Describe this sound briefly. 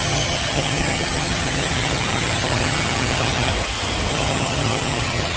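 Street traffic: a steady low rumble of passing vehicles.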